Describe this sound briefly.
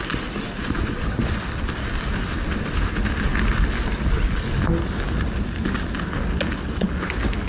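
Mountain bike rolling along a dirt trail: a steady crackle of tyres on loose dirt over a low rumble, with a few sharp clicks and knocks.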